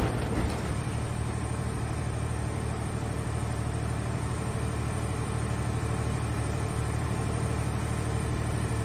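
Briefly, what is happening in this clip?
Hydraulic car baler running with a steady low machine drone while it crushes a scrap car shell.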